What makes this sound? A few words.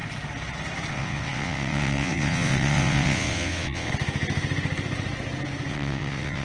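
engine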